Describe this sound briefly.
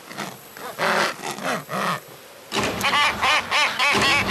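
Adélie penguins giving harsh, growling squawks in short bursts, one after another.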